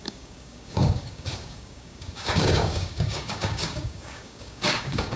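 Boston Terrier pouncing and pawing at a laser pointer dot on a rug: several irregular scuffles and dull thuds, the loudest about two and a half seconds in.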